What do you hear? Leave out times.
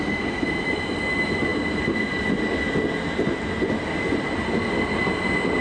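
A green Great Western Railway passenger train running close past a platform.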